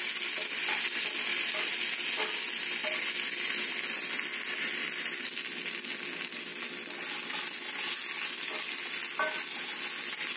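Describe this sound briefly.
Sliced red onions sizzling as they fry in a cast-iron skillet, stirred with a wooden spatula.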